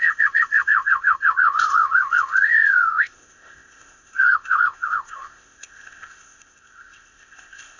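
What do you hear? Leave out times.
A person whistling.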